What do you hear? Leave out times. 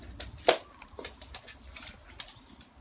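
Hot glue gun and satin ribbon being handled as glue is applied to the ribbon's end.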